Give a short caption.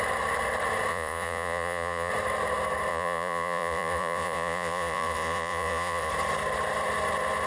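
Quadcopter's electric motors and propellers buzzing steadily in flight, heard from on board. A whine that drifts slightly up and down in pitch sits over a low rumble.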